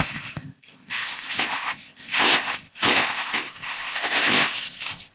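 Clear plastic polybag crinkling as it is handled and pulled open, in a run of rustling bursts that stop about half a second before the end.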